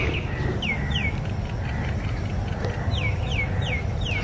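A bird calling with short downward-slurred chirps: two about a second in, then a quick run of five evenly spaced ones near the end.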